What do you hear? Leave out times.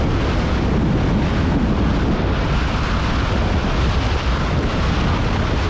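Loud, steady rush of wind buffeting the microphone of a helmet camera in wingsuit flight, the airflow of a fast glide through the air.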